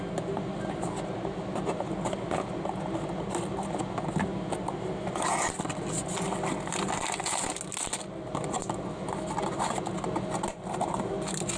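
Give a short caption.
A clear plastic bag of small plastic toy bricks crinkling as hands handle it, with scattered sharp clicks and taps.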